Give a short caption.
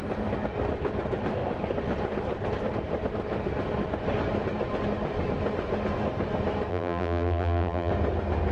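A long train of empty steel coal cars rolling past, a steady loud rattle and clatter of wheels on the rails.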